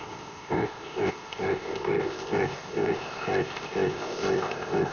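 Red stag chuckling: a run of about ten short, evenly spaced grunts, about two a second.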